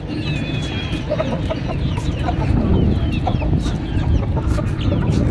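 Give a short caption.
Aseel chickens clucking.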